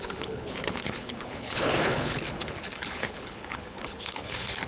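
Scattered short knocks and clicks from play on a sports hall floor, echoing in the hall, with a brief rush of noise about two seconds in.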